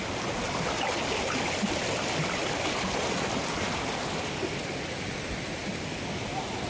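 River water rushing over rocks in shallow rapids and small cascades, a steady rush of white water.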